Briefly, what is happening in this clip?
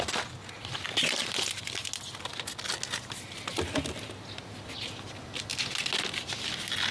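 Fresh bamboo shoot being peeled by hand: its tough outer sheaths tearing and crackling as they are pulled off, in irregular strokes with short pauses between.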